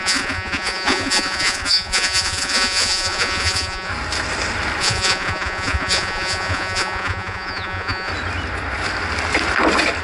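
Scattered light knocks and rustles of a nylon lifting sling being handled and pulled against the aircraft's aluminium skin, over a steady outdoor hiss.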